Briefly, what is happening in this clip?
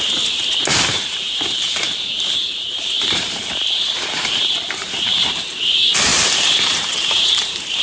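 A steady, high insect chorus runs throughout, with scattered sharp knocks, snaps and rustles as someone walks through dry leaves and brush and handles a tool and a rock.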